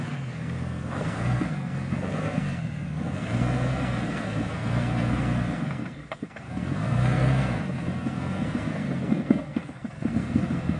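Jeep Wrangler engine working under load as it crawls over rocks, revving up and easing off in repeated swells with a brief dip about six seconds in. Irregular knocks and crunches from the tyres on rock come near the end.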